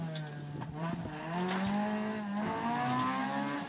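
Honda Integra rally car's engine heard from inside the cabin, pulling through a stage. Its note dips about a second in, then climbs, drops briefly and climbs again as the driver accelerates.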